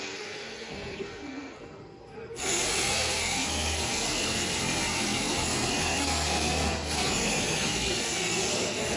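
24 V DC electric linear actuator of a glazed aluminium roof hatch running as it pushes the lid open, a low hum under a loud steady hiss. The hiss drops away briefly, then cuts back in sharply about two and a half seconds in and holds.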